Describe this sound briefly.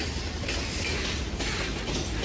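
Diesel locomotive's multi-chime air horn sounding the grade-crossing signal, long, long, short, long.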